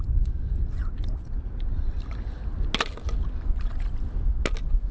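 Wind buffeting the microphone with a steady low rumble, and shallow water moving, as a hand gathers clams from wet sand; two sharp clicks, about three and four and a half seconds in.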